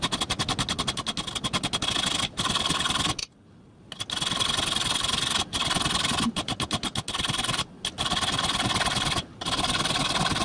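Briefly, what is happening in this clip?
Small hand file rasping on the edge of a small brass piece clamped in a bench vice, in fast back-and-forth strokes: cleaning up cut-out brass letters. The strokes come in loud runs with short pauses.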